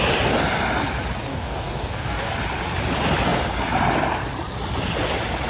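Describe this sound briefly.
Small waves washing onto a sandy beach, with a low wind rumble on the microphone. It cuts in suddenly after a moment of silence.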